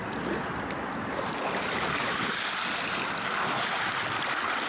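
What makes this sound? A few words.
river water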